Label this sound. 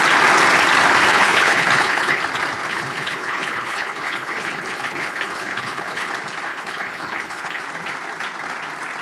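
audience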